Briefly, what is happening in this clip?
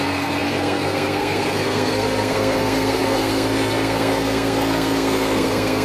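Small motor of a miniature DIY tractor-and-thresher model running steadily, a continuous whine that holds an even pitch.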